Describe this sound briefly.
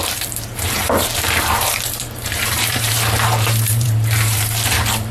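Hands squeezing and kneading wet raw chicken mince with chopped vegetables in a glass bowl: repeated soft squelching and rustling.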